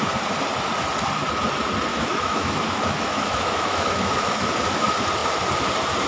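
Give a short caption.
Steady rush of river water running over a rocky bed, with a thin high-pitched tone held alongside it.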